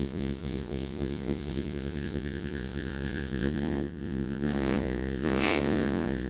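Plymouth Barracuda V8 idling with an uneven, pulsing beat from the exhaust. About five seconds in, one throttle blip sends the pitch up, and it falls back to idle.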